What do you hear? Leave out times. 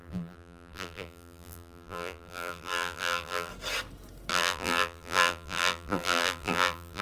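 Wooden spatula stirring and scraping in a nonstick frying pan while chopped garlic sizzles in hot oil.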